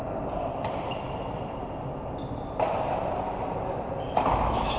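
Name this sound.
sports match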